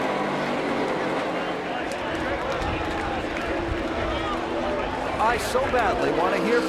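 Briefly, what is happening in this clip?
NASCAR Cup stock cars' V8 engines running on track, their pitch rising and falling through gear changes and passes.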